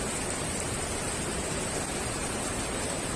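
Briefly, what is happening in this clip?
Heavy rain falling, a steady even hiss with no separate drops, thunder or other events standing out.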